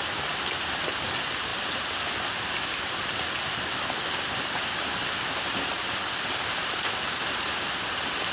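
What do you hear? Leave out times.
Heavy rain falling steadily on a camper's roof, heard from inside as an even hiss with an occasional sharper tick of a single drop.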